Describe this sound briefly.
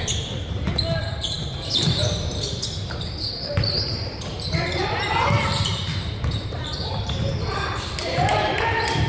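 Basketball bouncing on a hardwood gym floor, a few sharp bounces standing out, amid the echoing voices and calls of players and spectators in a large gym.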